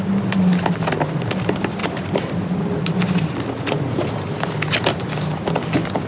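Photocards being slid into the clear plastic pockets of binder pages: soft plastic crinkling and rustling with scattered light ticks.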